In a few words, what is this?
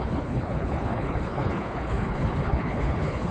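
train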